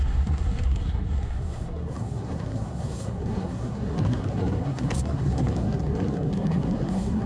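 Cab interior of a GM three-quarter-ton pickup driving on a bumpy dirt road in four-wheel drive: a steady low rumble of engine, drivetrain and tyres, with a couple of sharp knocks from the cab about four and four and a half seconds in.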